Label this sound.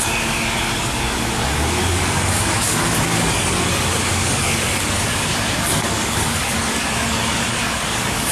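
engine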